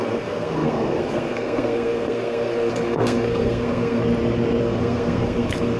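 Steady mechanical hum in the room, with one sharp knock just before three seconds in as the glass food container is taken up from the wooden table.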